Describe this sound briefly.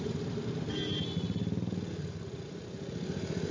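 KTM motorcycle engine running under way, picked up close by a phone mounted on the bike, with wind and road noise.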